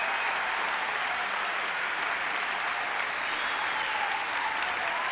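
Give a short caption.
Large audience applauding steadily in a concert hall.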